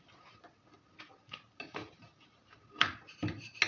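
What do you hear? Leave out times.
Wooden rolling pin rolling whole-wheat dough into a thin round on a metal rolling board: light rubbing broken by scattered, irregular knocks and clicks as the pin and dough meet the metal.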